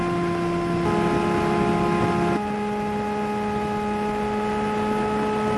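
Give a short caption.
Bix3 RC plane's brushless electric motor and pusher propeller running with a steady hum, heard from the onboard camera together with wind rush.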